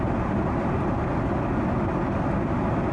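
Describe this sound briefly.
Steady cabin roar of a Boeing 777 airliner in flight: engine and airflow noise, even and unbroken.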